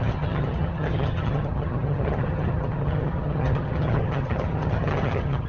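Road noise heard inside a moving vehicle: a steady low rumble with frequent rattles and knocks over it.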